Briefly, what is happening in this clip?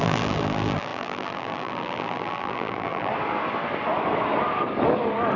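Dragster's engine launching off the line and accelerating hard, its pitch climbing and stepping back at the gear changes.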